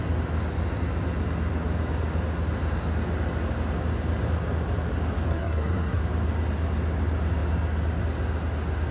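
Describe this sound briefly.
A squeegee pushes soapy water across a soaked Persian silk carpet, over a steady low machine hum.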